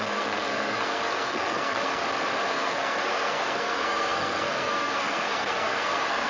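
Motorcycle engine running steadily under way, with dense road and wind noise over it and a steady high whine that sags slightly in pitch and then recovers.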